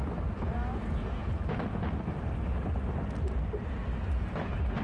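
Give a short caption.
Fireworks display: a continuous deep rumble of shell bursts, with sharp cracks now and then.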